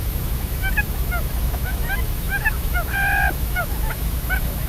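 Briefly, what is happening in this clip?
Quail call played through a speaker as a trap lure.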